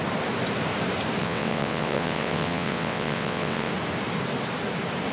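Ocean surf breaking and washing in a steady, even roar, with no single crash standing out.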